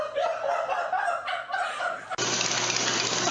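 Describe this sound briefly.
A person laughing in repeated bursts.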